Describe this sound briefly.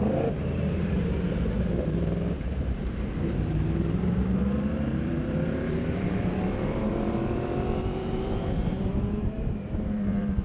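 Motorcycle engine heard from on board, accelerating through the gears: its pitch climbs repeatedly and drops back at each shift, over steady wind rush.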